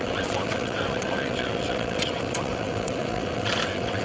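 Small World War II liaison plane's engine running low and steady as it lands, under faint voices of spectators, with a few sharp clicks.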